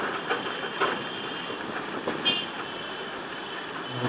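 Ride and traffic noise heard from inside a moving vehicle on a city street: a steady noisy rumble with a few knocks in the first second, and a brief shrill tone about two and a half seconds in.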